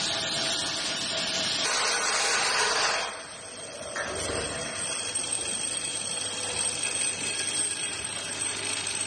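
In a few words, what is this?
drilling machine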